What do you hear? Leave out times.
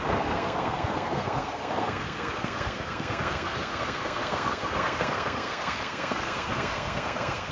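Motorcycle riding along an open road: engine running under steady rushing wind and road noise.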